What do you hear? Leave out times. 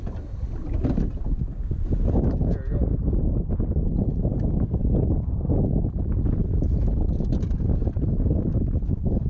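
Wind buffeting the camera microphone on open water: a loud, steady, low rumble that runs on without a break.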